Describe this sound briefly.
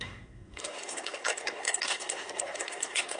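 A flat screwdriver pries and scrapes around the plastic power base of a Philips HD9357 electric kettle as its snap-fit cover is worked loose. It is heard as a string of sharp clicks and scrapes.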